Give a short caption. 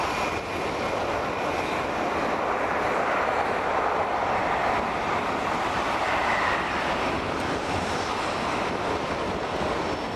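Jet airliner engines running: a steady, continuous rushing noise that slowly grows louder.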